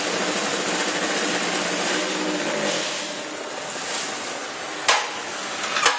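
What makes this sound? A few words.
block machine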